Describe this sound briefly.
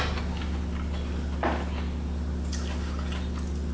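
Metal spoon and chopsticks clinking against a pot of spicy rice cakes: about nine scattered sharp clinks.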